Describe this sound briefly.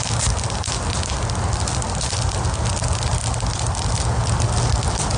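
Wood fire burning in a fire pit.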